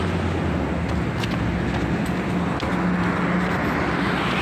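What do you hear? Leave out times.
Road traffic noise from cars on the adjacent street.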